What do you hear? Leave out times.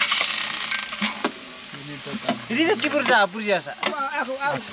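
Raw meat sizzling as it is tipped into a hot blackened pot on a wood fire, with a metal ladle stirring and clinking against the pot.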